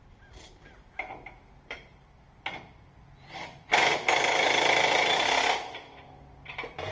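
Impact wrench hammering for about two seconds as it runs down a nut on the truck's rear axle suspension, preceded by a few short knocks and clicks of tool and parts handling.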